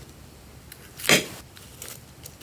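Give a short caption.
Soft modelling clay being pulled out of a plastic cat-face mould tray and laid onto slime. The plastic tray gives several sharp clicks and crackles.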